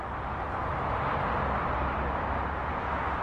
Haldon Chalets, Exeter, UK - Haldon road across A380 Telegraph Hill- Devon Wildland
This recording was made using a Zoom H4N. The recorder was positioned on the bridge over the A380 at the top of Telegraph Hill. Vehicles climbing the hill and crossing the road within Haldon Forest can be heard. This recording is part of a series of recordings that will be taken across the landscape, Devon Wildland, to highlight the soundscape that wildlife experience and highlight any potential soundscape barriers that may effect connectivity for wildlife.